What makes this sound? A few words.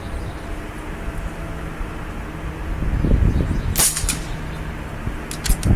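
air rifle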